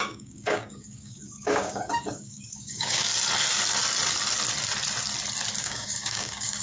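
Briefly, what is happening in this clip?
Cashews and raisins sizzling in hot ghee in a small pan, with the spoon clinking against it as they are stirred.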